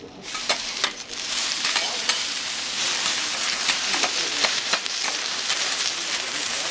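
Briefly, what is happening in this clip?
Food sizzling loudly on a flat iron teppan griddle, with metal spatulas scraping and clicking against the plate.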